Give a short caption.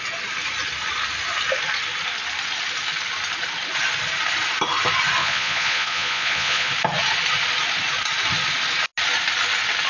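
Chopped okra sizzling in hot oil in a steel frying pan as it is tipped in and stirred.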